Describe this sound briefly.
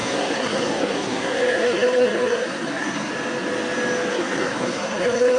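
Hoover PowerScrub XL FH68050 carpet cleaner running steadily: a rush of suction over a steady motor hum, with a fainter higher whine that wavers slightly.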